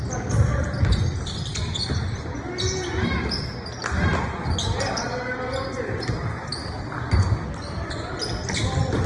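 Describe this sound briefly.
Live basketball game in a gym: a basketball bouncing on a hardwood court in frequent knocks, with players' and spectators' voices calling out, all echoing in the large hall.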